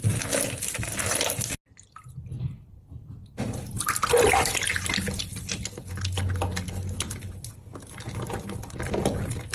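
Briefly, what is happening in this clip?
Hands squeezing and lathering water-soaked, mushy bar soap in a basin of water, making wet squishing and sloshing.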